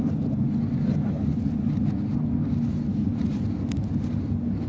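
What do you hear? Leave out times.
Steady running noise of a train heard from inside the driver's cab as it rolls through the yard tracks, a low even rumble with a few faint clicks.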